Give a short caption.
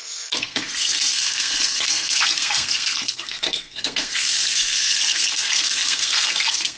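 Bathroom sink faucet running, water splashing into the basin.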